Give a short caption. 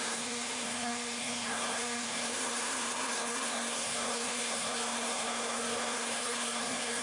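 Bench grinder fitted with a buffing wheel, running with a steady motor hum. Over the hum is a scratchy rush that swells and fades several times as metal work is held against the wheel.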